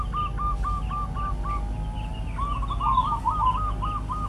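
A bird calling a fast run of short, evenly spaced notes, about five a second, pausing for about a second midway and then starting again.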